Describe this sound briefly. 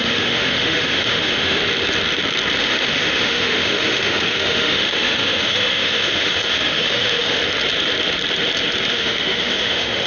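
Model freight train running past on the layout.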